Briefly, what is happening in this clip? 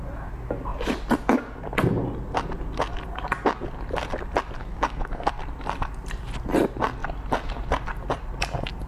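Close-miked eating: noodles and enoki mushrooms slurped from a bowl of spicy broth and chewed, with many short wet mouth clicks and several longer slurps, over a steady low hum.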